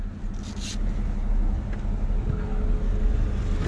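Plastic traffic cones rustling and scraping as a stack is pulled out of a fire truck's equipment locker, over a steady low vehicle-engine rumble. A steady hum joins about two and a half seconds in.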